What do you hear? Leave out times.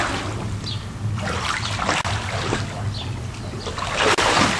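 Swimming-pool water splashing and sloshing in irregular swishes.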